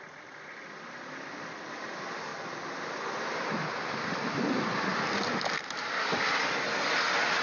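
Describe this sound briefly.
Nissan Patrol 4.2 turbo-diesel engine pulling under load as the 4x4 churns through deep snow, with short surges of engine and tyre noise.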